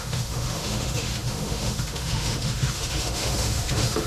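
Water running steadily from a kitchen tap into a sink, with a steady low hum underneath.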